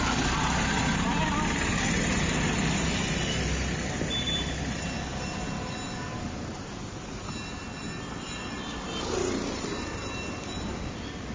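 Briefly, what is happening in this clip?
Street traffic.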